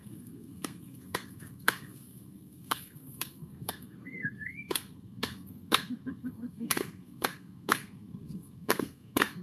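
A few people clapping their hands in a steady rhythm, about two claps a second, beginning about half a second in.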